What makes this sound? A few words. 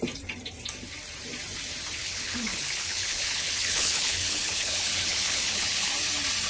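coconuts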